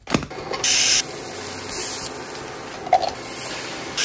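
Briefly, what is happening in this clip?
Kitchen cooking sounds: three short bursts of loud hissing with sharp starts and stops, with clicks and knocks between them.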